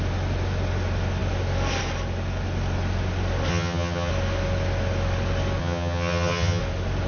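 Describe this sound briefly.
Bobcat skid-steer loader's engine running steadily as the machine drives along and works its bucket, with a few short squeaks over the engine.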